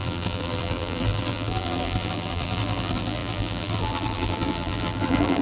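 Gravity-feed air spray gun hissing steadily as it sprays primer onto a bare steel gate panel; the hiss cuts off suddenly about five seconds in. A low steady hum runs underneath.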